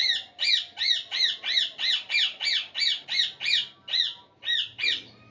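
Indian ringneck parrot squawking in a rapid series of loud, repeated calls, each rising then falling in pitch, about two or three a second, slowing and stopping about four and a half seconds in.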